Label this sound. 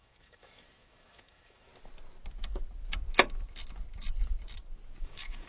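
ratchet wrench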